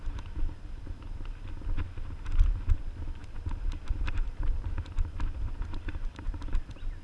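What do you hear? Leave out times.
Low rumble of wind and vibration on an action camera riding along a dirt forest trail, with a steady run of knocks and rattles from the bumps.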